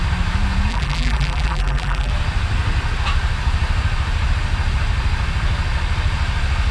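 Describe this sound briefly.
Motorcycle on the move.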